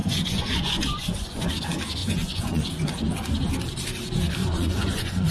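A hand rubbing a paper poster down onto a metal lamppost: continuous uneven rubbing and scraping of paper against metal.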